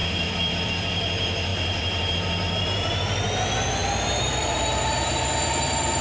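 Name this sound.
diesel locomotive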